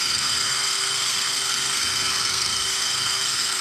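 Cordless drill running at a steady high speed with a steady whine, used to clean rust off a small-block Chevy cylinder head. It stops just before the end.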